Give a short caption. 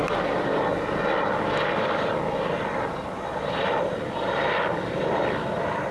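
Small police helicopter in flight.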